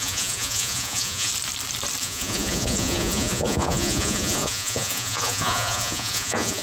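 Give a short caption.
Beef large intestine (daechang), mushrooms and onions sizzling steadily on a hot tabletop grill plate.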